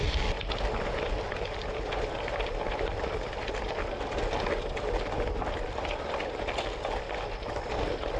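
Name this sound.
vehicle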